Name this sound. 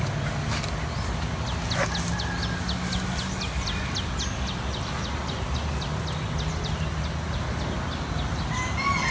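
rooster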